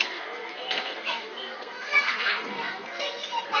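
Many children's voices shouting and chattering over one another, high-pitched, with a few sharp clicks among them.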